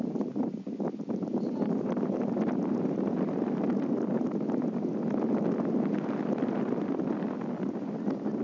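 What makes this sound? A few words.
wind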